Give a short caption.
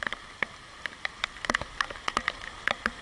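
Heavy rain heard through an action camera's waterproof housing: a steady hiss of downpour with raindrops striking the housing as many irregular sharp taps.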